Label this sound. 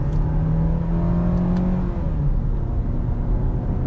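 car engine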